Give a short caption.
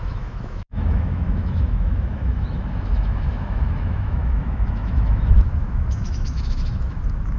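Outdoor ambience: a steady low rumble with scattered bird chirps.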